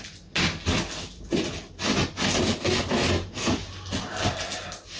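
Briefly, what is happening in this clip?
Large cardboard guitar box being cut open and handled: packing tape slit and torn, cardboard scraping and rustling.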